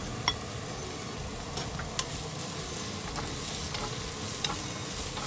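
Sliced red onion and chopped garlic sizzling in oil in a nonstick frying pan, with scattered light taps and scrapes of a wooden spatula stirring them. Two sharp clicks near the start as the garlic is scraped off a plate into the pan.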